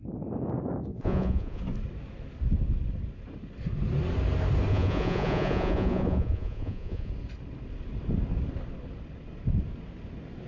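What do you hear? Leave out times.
Off-road SUV engine revving in several surges as it climbs steep slickrock, the pitch rising with each burst of throttle.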